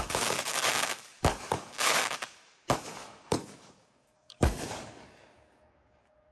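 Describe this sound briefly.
Consumer firework cake (500 g / 200 g aerial cakes) firing: a rapid volley of shots and bursts, with two falling whistles among them.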